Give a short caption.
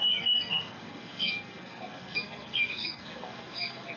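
Small songbirds chirping busily.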